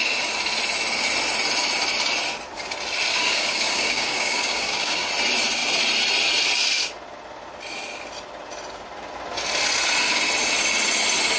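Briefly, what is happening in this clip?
Hand sanding of a spinning workpiece on a wood lathe.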